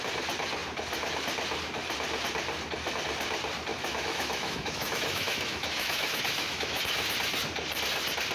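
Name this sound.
train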